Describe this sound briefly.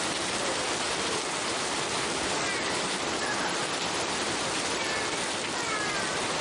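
Steady heavy rain.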